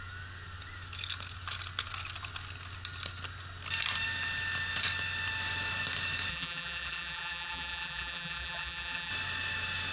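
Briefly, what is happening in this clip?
Scattered clicks and knocks of hand work on copper pipe.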